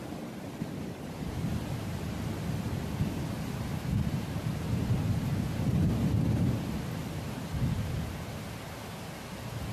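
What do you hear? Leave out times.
Thunder rolling in long waves of low rumble after a lightning flash, swelling again several times and slowly dying away, over the steady hiss of rain.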